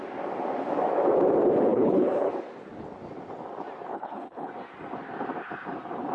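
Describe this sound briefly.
Outdoor sideline ambience at a lacrosse game: distant voices of players and spectators over wind on the microphone.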